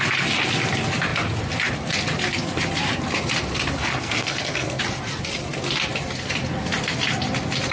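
A steady stream of water from the end of a garden hose splashing onto a concrete floor, coming out at full pressure.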